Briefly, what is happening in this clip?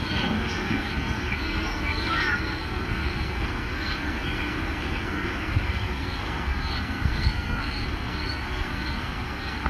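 Outdoor ambience of birds calling.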